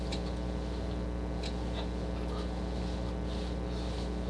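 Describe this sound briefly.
Steady electrical mains hum with a buzz of evenly spaced overtones, over faint, brief rustles scattered through.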